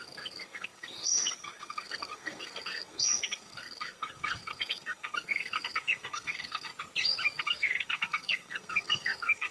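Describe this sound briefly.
Olive-winged bulbuls calling to lure a wild bird to a caged decoy.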